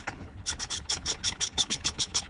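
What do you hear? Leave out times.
Quarter-inch screws being driven into cross dowels to fasten a plywood tensioner block to the machine's base.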